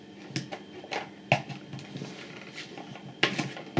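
A handful of sharp plastic clicks and knocks as a mains lead is fitted into the socket at the base of an Oxford Maximiser 3800 battery charger. The loudest come about a second and a half and three and a half seconds in.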